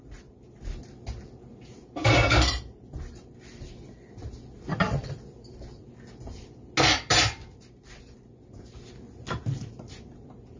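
Kitchenware clattering: several separate knocks and clinks of pots and dishes being handled and set down, the loudest a quick pair about seven seconds in.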